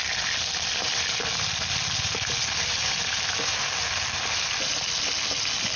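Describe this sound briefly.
Red vetki (barramundi) steaks frying in hot mustard oil in a metal wok: a loud, steady sizzle that starts abruptly as the fish goes into the oil, with a few scrapes of a spatula.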